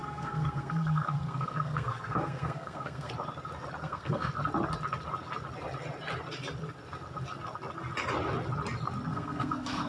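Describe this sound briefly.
A thick tomato-sauce chicken stew boiling in an open pot: a steady bubbling with scattered small pops.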